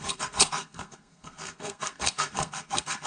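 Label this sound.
hand saw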